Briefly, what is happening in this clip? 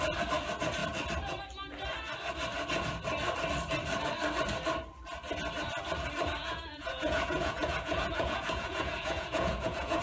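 Knife blade scraping quickly back and forth along a charred wooden log, shaving off wood in rapid repeated strokes.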